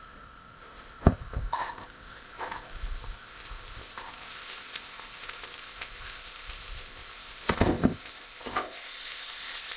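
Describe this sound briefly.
Diced onion and garlic sizzling as they hit hot olive oil in a frying pan on a portable gas stove.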